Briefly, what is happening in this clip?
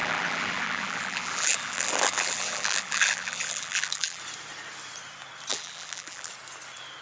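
Hand digging in dirt and pine straw: scattered scrapes and clicks of a digging tool working soil and roots in a hole.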